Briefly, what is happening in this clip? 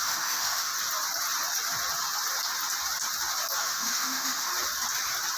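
Steady rain falling.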